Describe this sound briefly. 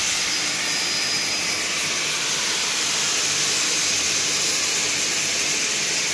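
Graule AS450 facade saw started from its control panel.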